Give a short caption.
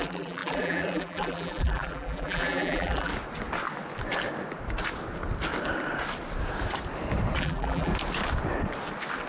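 A hiker's footsteps crunching across snow, with sharp taps in between.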